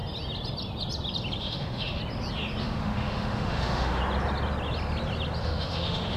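Many small birds chirping busily over a steady background hiss, with the last of a singing bowl's ringing dying away at the very start.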